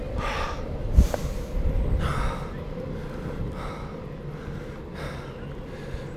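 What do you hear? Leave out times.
Longboard wheels rolling on an asphalt path, a steady low rumble.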